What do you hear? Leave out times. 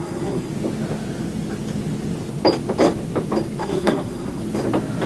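Doorknob and latch of an interior door being worked, giving scattered sharp clicks and rattles.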